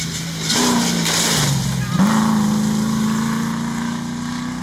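Off-road competition car's engine running hard. Its pitch dips about two seconds in, then jumps back up and holds steady as it slowly fades.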